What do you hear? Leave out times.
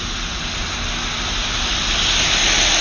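Small ocean waves breaking and washing up a sandy beach.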